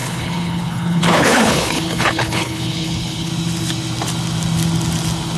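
Electric RC monster truck on gravel: a steady low motor hum, with a loud rush of tyres crunching and spraying gravel about a second in, followed by a few sharp clicks of stones.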